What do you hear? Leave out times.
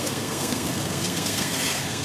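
Intermodal freight train cars loaded with trailers and containers rolling past close by, a steady noise of steel wheels on rail.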